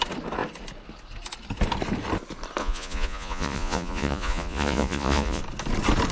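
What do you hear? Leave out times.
Mountain bike rolling down a rough, rocky dirt trail: the tyres crunch steadily over gravel and stones, and the bike knocks and rattles in quick, uneven clatters as it drops over rocks.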